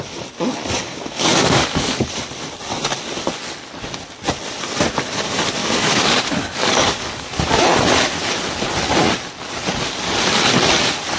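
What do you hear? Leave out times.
Plastic-bagged expanding-foam packaging rustling and crinkling in irregular bursts as it is pulled out of a cardboard box.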